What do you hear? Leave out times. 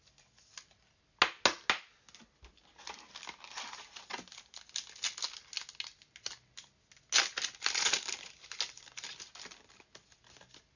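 Wrapper of a basketball trading card pack being torn open by hand.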